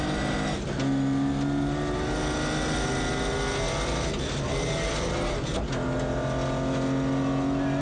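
Rally car engine heard from inside the cockpit, pulling hard through the gears on a gravel stage. The pitch climbs, drops at a gear change about half a second in and climbs again. The note breaks up around the middle, then holds steady and high near the end.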